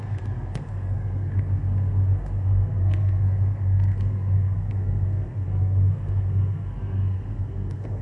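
Steady low rumble inside a moving Maokong Gondola cabin riding along its cable, swelling and easing, with a few faint clicks.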